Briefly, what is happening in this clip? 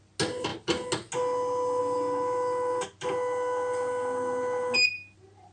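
CNY E900 computerized embroidery machine: a short touch-screen beep, a few clicks.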